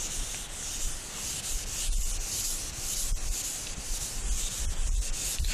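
Handheld duster scrubbing marker writing off a whiteboard in repeated rubbing strokes, a continuous scratchy swish that swells and falls, with dull low knocks from the board as it is pressed.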